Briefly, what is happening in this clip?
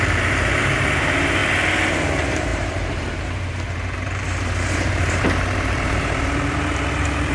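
Heavy diesel engines of a concrete transit mixer truck and a truck-mounted concrete pump running steadily.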